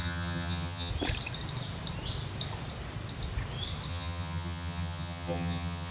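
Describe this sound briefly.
Outdoor ambience: birds calling in short chirps now and then over a steady low rumble.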